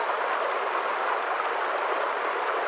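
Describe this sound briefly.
Small stream tumbling down a short cascade over rocks: a steady, even rush of water.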